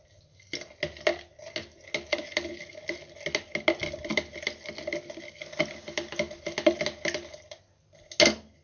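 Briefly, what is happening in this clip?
A steel spoon stirring salt into vinegar with whole spices in a plastic tub, scraping and clicking quickly against the tub, with a few short pauses.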